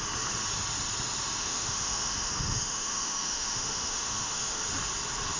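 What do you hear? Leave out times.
Air spray gun hissing steadily as it lays a cross coat of metallic base coat to even out striping.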